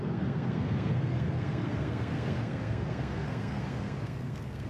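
Steady underwater rushing and rumbling water noise, with most of its weight low down.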